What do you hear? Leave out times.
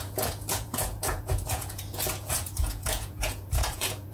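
Crumpled baking parchment crackling and rustling under a hand pressing flapjack mixture down into a parchment-lined glass baking dish.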